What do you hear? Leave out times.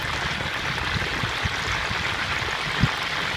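Whole chickens deep-frying in a wok of hot oil, a steady sizzle.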